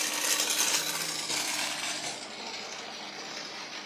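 Water from a hose running and splashing into a shallow tarpaulin pond as it is refilled. The sound is loudest for the first two seconds, then softer.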